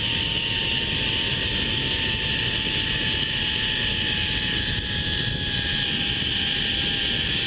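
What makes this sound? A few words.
zipline trolley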